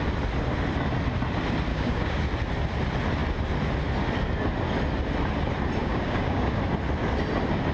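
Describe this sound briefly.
Freight cars rolling past at close range: a steady rumble of steel wheels on rail that keeps up unbroken as the cars go by.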